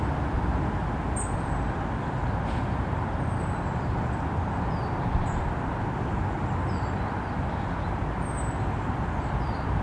Gravias, Ag. Paraskevi, Greece - facing Ymittos mountain from ACG Deree
recorded with zoom h4n
Περιφέρεια Αττικής, Αποκεντρωμένη Διοίκηση Αττικής, Ελλάς